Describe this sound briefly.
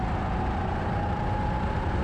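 Four-stroke rental go-kart engine heard from on board at racing speed, its note rising and falling with the throttle through the corners.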